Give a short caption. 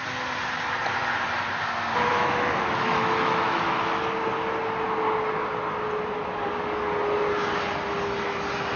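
A turbocharged VW Golf VR6 (six-cylinder) and a Honda Fireblade 900 four-cylinder sport bike racing at full throttle.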